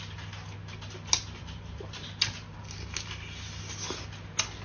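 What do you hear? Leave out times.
Close-miked eating: biting into and chewing a grilled sausage, with about five sharp snaps and clicks of the bites and mouth. A steady low hum runs under it.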